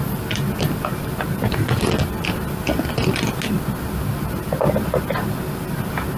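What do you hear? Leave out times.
Silicone pop-it Tetris pieces handled and pressed into a plastic puzzle tray: faint, irregular clicks and taps.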